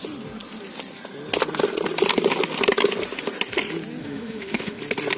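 Wet cast net being lifted and handled on a muddy bank: a quick run of small clicks and rustles from about one and a half seconds in, and a few more near the end.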